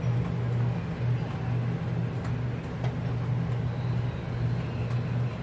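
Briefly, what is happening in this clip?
Steady low machine hum, with a few faint light clicks.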